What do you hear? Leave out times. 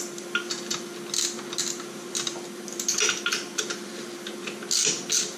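Ratchet wrench clicking in short runs, with metal tools clinking, as the 12 mm bolt on the alternator is worked to slacken the accessory belt.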